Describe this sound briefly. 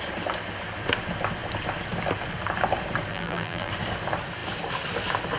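Saucepans of green beans and new potatoes at a rolling boil.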